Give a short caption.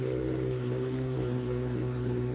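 Kawasaki ZX-25R's 250 cc inline-four on an Akrapovic full-system exhaust idling steadily.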